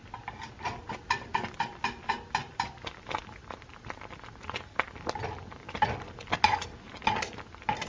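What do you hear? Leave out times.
Wire whisk stirring thick blue corn mush in a stainless steel saucepan, its metal wires clicking and scraping against the pan in a steady rhythm.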